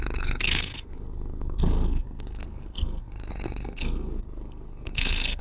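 A cat biting and chewing on a small metal microphone held in its mouth. Scratchy crunches of its teeth on the mic come about five times, over a low steady purr picked up through the microphone.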